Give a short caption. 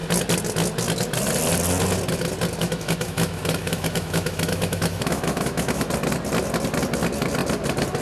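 A drag race car's engine running at steady revs, loud throughout, with no run-up into a pass.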